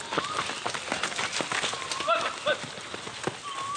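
Cattle hooves trotting over dry leaves and dirt: a scatter of irregular short steps. A few short rising-and-falling whistle-like notes sound over them, the loudest about halfway through.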